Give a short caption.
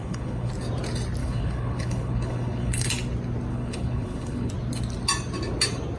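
Amazon parrots eating from a bowl: irregular sharp clicks and taps of their beaks working the food and knocking the bowl, a few louder than the rest.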